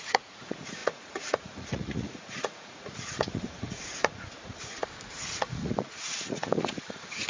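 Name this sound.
wood knocking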